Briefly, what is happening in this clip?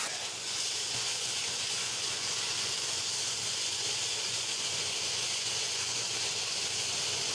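Ground beef sizzling in a frying pan, a steady hiss.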